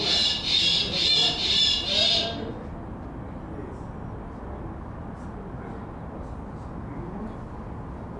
Lithuania, Vilnius, belfry of Sv. Jonas Church
there's a viewpoint on belfry of Sv. Jonas church (45 meters in height) to watch the city's panorama...and here's a soundscape from this height.